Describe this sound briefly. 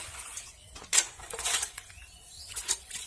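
A hand swishing and splashing raw chicken pieces in a metal bucket of water to wash them.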